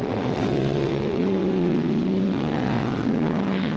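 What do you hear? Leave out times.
Dirt bike engine running under throttle, its pitch rising and falling repeatedly as it revs and changes gear, with wind noise on the microphone.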